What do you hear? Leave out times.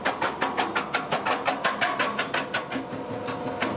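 MB BF70 crusher bucket running.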